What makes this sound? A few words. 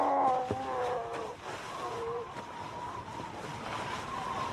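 car engine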